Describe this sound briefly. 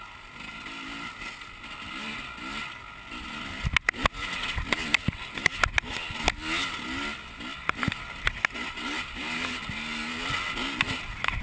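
A 2011 KTM 300 two-stroke single-cylinder dirt bike engine, heard from on board, revving up and down as the bike is ridden along a bush trail.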